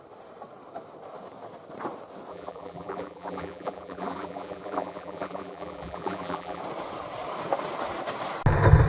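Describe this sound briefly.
Plastic sled sliding over packed snow.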